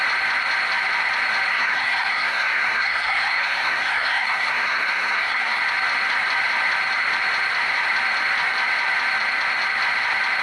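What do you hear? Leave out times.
Steady idling of a diesel locomotive's engine, the running sound for the stationary HO scale GP39-2 model, with an even hum and a few steady tones.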